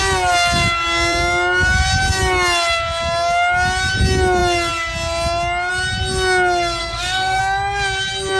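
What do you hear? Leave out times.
RC flying wing's motor and propeller whining overhead.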